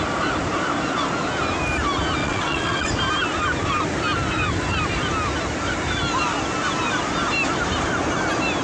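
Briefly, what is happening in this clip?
A large flock of gulls calling, many short harsh calls overlapping without a break, over a steady wash of surf and wind.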